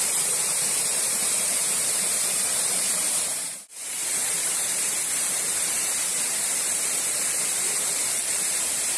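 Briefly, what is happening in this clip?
Small waterfall cascading over boulders in a rocky stream: a steady, full rush of falling water.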